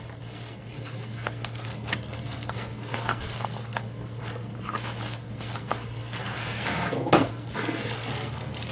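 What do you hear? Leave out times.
Cardboard packaging and a plastic bag handled during unboxing: scattered rustling, crinkling and light knocks, over a steady low hum.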